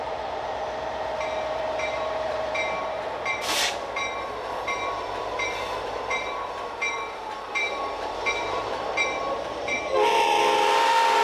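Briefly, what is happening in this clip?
Locomotive air horn sounding two blasts.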